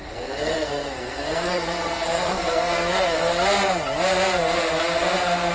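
DJI Phantom 3 Professional quadcopter's four motors and propellers spinning up for takeoff: a buzzing whine that rises in pitch over the first second or two, then holds and wavers up and down as the drone lifts off.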